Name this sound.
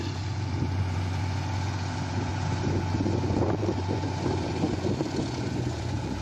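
tractor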